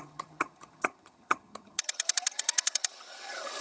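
Socket ratchet clicking in steady strokes, about four clicks a second, as it loosens the bolt on a car battery's negative terminal. Halfway through comes a fast run of about a dozen clicks, then a rising rushing noise near the end.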